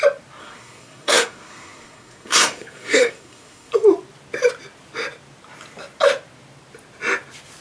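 A person crying: a string of short, sharp sobbing breaths with brief whimpering catches, about one a second, growing fainter near the end.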